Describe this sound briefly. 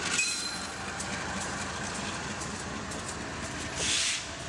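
Freight train with diesel locomotives passing close by: steady rumble and clatter of steel wheels on rail with a rapid run of rail-joint clicks.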